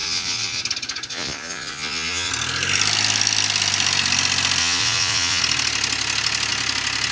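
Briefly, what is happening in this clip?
Diesel tractor engine pulling hard under load as the tractor hauls a loaded soil trailer up a muddy slope.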